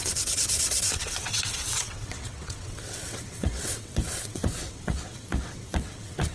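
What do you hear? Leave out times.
Glue stick rubbed quickly back and forth over paper.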